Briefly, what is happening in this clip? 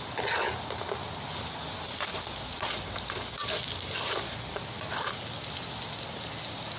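Potato sticks frying in oil in an aluminium pan over a wood fire, with a steady sizzling hiss.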